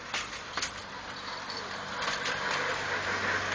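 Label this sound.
steam train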